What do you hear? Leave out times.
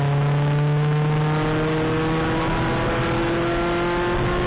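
Rally car engine heard from inside the cabin, running loud at full throttle.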